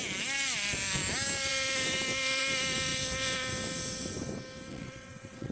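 RC car's motor revving in a few quick up-and-down blips as it pulls away, then holding a steady high-pitched full-throttle note that fades out about four and a half seconds in as the car goes off across the field.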